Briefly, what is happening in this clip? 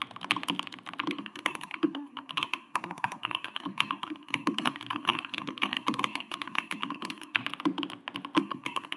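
Fast, continuous typing on a J-02 LE gasket-mounted mechanical keyboard with lubed Thic Thock Marshmallow V1 linear switches, a carbon-fibre plate and GMK Olivia keycaps: a dense, unbroken stream of key strikes.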